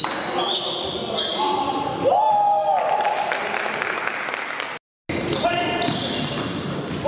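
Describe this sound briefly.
Basketball being dribbled and bounced on a gym floor during a game, with players calling out and shouting, all echoing in a large hall.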